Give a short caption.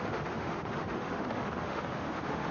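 Wind buffeting the microphone on a moving boat, over the rush of water and boat engine noise.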